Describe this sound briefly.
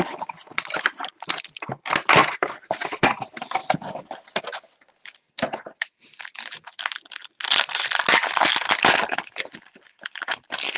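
Plastic wrapper crinkling and tearing as a sealed 2017 Contenders Optic football card box is opened by hand, with sharp clicks and rustles from the cardboard box and cards.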